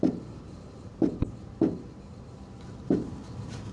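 Pen tip knocking against a SMART Board interactive whiteboard as words are written on it: about six short, sharp taps, irregularly spaced.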